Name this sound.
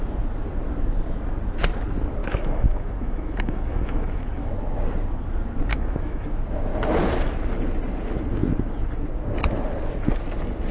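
scissors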